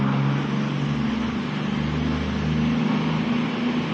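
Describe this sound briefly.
ATR 72 twin turboprop taking off and climbing away.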